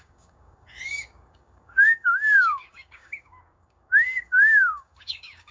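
Black-headed caique whistling: a short chirp, then the same two-note whistle twice about two seconds apart, each a quick rising note followed by a longer note that rises and falls.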